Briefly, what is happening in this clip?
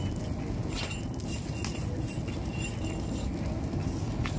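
Open wood fire burning under and along a whole roasting ram carcass.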